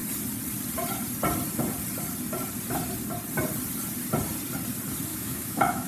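Chopped vegetables sizzling in oil in a frying pan while a wooden spatula stirs them, with short scrapes and knocks against the pan every second or so.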